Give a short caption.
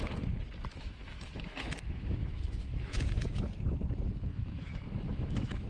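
Mountain bike being ridden over rough ground: wind rumbling on the microphone, with frequent short knocks and rattles from the bumps.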